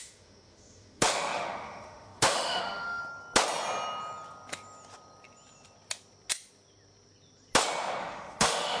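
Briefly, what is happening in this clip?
A shot timer gives one short beep.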